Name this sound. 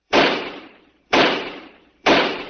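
impact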